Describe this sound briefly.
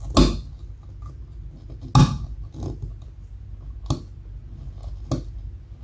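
Small metal parts of a pocket signal lamp clicking and tapping against its metal housing as they are handled and fitted.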